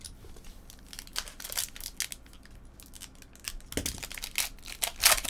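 Foil trading-card pack being slit open with a box cutter and torn apart, the wrapper crinkling in a run of crisp rustles and tears that is loudest about four and a half seconds in. A dull knock comes just before that.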